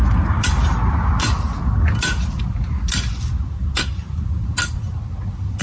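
Long-handled garden hoe chopping into the soil of a vegetable bed: a sharp strike about once a second, in a steady working rhythm.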